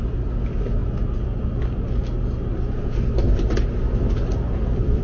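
Taiwan High Speed Rail train running, heard from inside the passenger car as a steady low rumble, with a few light clicks about three seconds in.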